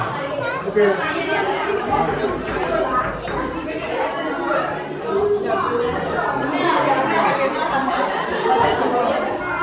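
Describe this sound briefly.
Chatter of a group of children and adults talking over one another, with no single voice standing out.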